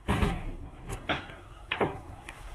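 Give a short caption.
Footsteps and camera-handling knocks from someone walking with a handheld camera.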